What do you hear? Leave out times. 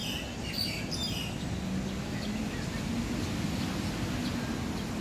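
Outdoor park ambience: a steady low rumble of distant traffic.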